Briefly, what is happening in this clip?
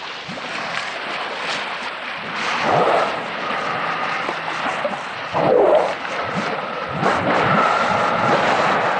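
A pod of narwhals crowding a small breathing hole in the ice: churning, splashing water and breaths as they surface.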